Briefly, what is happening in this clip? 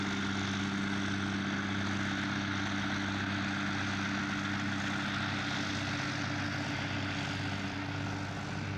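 Schlüter tractor's diesel engine running steadily under load while it pulls a trailed Bleinroth sugar beet tanker harvester, with the harvester's lifting and cleaning machinery adding a steady noisy rush.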